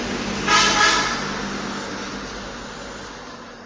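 Steady low background hum and noise, with a brief pitched tone about a second in. It fades out gradually and cuts off at the end.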